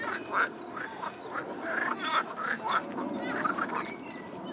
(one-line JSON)
{"title": "Amsterdamer Str., Köln, Deutschland - 90s - Quackende Frösche / quacking frogs", "date": "2018-05-06 14:16:00", "description": "Köln, Flora, Botanischer Garten, Teich, Frösche, Cologne, Botanical Garden, Pond, Frogs", "latitude": "50.96", "longitude": "6.97", "altitude": "45", "timezone": "Europe/Berlin"}